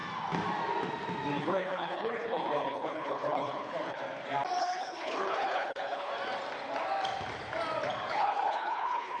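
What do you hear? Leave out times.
Basketball being dribbled on a hardwood gym floor, with many voices of players and spectators echoing in the hall.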